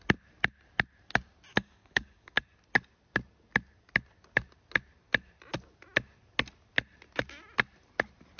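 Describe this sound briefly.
Batoning firewood.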